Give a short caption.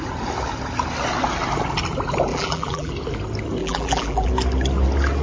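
Swimming-pool water lapping and splashing close to a water-level microphone, with a low rumble.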